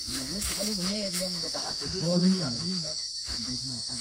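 Steady high-pitched insect chorus, with faint low voices of men murmuring in the first three seconds.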